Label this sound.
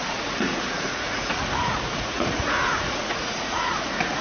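ambience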